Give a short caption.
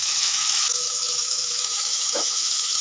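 Fish steaks sizzling as they fry in hot oil in a wok, a steady hiss.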